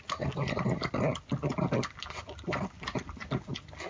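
A pug eating from a ceramic bowl: quick, irregular licking and smacking with many small clicks of tongue and teeth against the bowl, mixed with snuffling breaths through its short nose.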